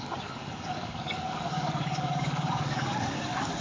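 Small motorcycle engines approaching along a dirt road, their hum growing steadily louder from about a second in.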